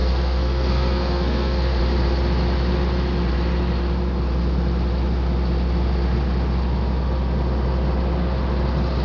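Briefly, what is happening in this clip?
Tractor engine running steadily while pulling a field boom sprayer, heard from on board: an even low drone with a steady hum above it, no change in speed.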